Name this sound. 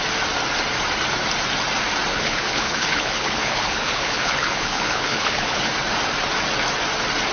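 rain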